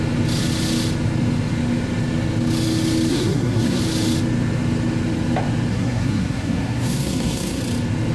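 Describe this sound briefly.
Bench grinder motor humming steadily while its spinning wire wheel scrapes a vacuum cleaner's brush strip and brush roll clean.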